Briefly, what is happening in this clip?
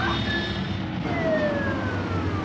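Congested city traffic running, a steady rumble of engines.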